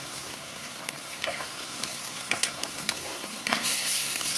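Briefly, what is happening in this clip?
Food sizzling in hot oil in a cooking pan, stirred with repeated scraping and knocking strokes against the pan.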